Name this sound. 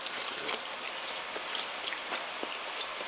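tableware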